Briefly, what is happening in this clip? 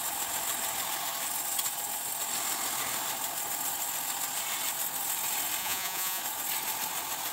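Band saw running steadily while cutting a curved rocking-chair piece out of a wooden board.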